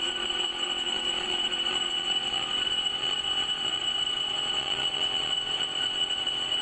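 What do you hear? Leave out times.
Laser fabric-cutting machine running, a steady high whine over a hum of motors.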